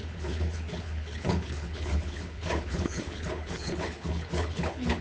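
Homemade solenoid engine running: the plunger rattling in and out of the copper coil and the flywheel turning give an uneven rubbing clatter of small clicks over a steady low hum.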